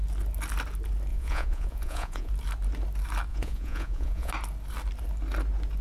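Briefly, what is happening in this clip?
Close-miked biting and chewing of dry clay with cream: dense, irregular crunching and crackling all the way through.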